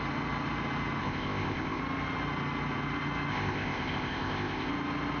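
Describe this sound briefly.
Small gasoline engines of a firewood processor and its conveyor running steadily.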